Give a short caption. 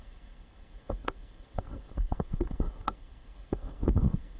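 A hooked carp thrashing and splashing at the surface as it is played close to the bank: irregular splashes and knocks.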